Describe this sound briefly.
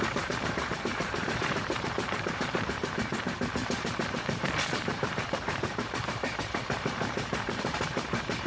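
Express passenger train running on the rails, heard from inside a sleeper coach with opening windows.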